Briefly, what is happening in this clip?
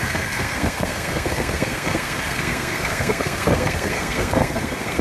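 Off-road vehicle engine running while driving over a rough dirt road, with frequent knocks and rattles from the jolting ride.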